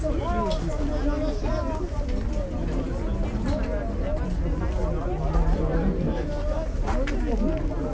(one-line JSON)
{"title": "Maybachufer, weekly market - market walk", "date": "2012-03-02 17:10:00", "description": "walk through crowded market. pipe player the entrance. the hour before it closes, many people come here to get cheap fruits and vegetables.\n(tech: SD702 DPA4060 binaural)", "latitude": "52.49", "longitude": "13.42", "altitude": "38", "timezone": "Europe/Berlin"}